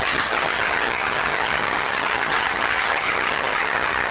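Audience applauding: many hands clapping in a dense, steady patter that starts all at once and holds at an even level.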